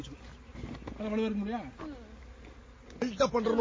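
Honeybees buzzing close by in short spells, the pitch of the buzz wavering as they fly around.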